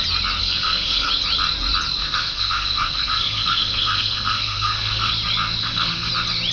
種瓜路4-2號, Puli Township - Early morning
Birdsong, Chicken sounds, Frogs chirping, Early morning
Puli Township, Nantou County, Taiwan, 11 June 2015